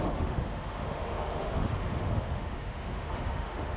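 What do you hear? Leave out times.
Diesel semi truck running.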